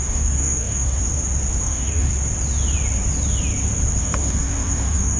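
A steady, high-pitched drone of insects in the riverside trees, with a bird's short downward-sliding calls, mostly in pairs, a few times over it.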